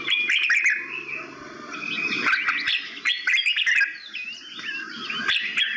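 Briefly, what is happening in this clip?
Several caged songbirds singing and calling at once: a dense, unbroken chorus of overlapping chirps, whistles and trills, with lower-pitched calls mixed in at times.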